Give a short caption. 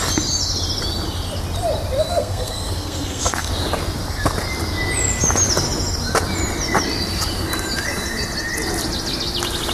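Several songbirds singing in woodland, many short chirps and trills overlapping, over a faint steady low rumble, with a few sharp clicks scattered through.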